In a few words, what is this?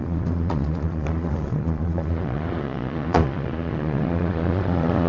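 car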